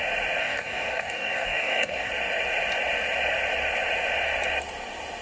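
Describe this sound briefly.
Kenwood TS-530S HF transceiver receiving an empty band: a steady hiss of receiver noise from its speaker, held within a narrow voice-band range. No stations come through on 20 metres with the poor indoor antenna.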